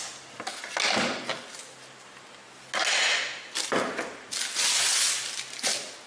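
Handling noise from a freshly glued wooden cutting board: a few sharp wooden knocks and clunks on a workbench, with crinkling plastic sheeting pulled off the glued board.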